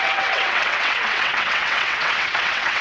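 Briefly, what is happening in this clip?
Theatre audience applauding.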